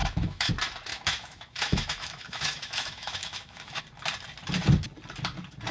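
Irregular clicking and clattering of plastic: a toy dinosaur's head knocking against a LEGO jeep and pulling its roll cage loose, with one louder knock about five seconds in.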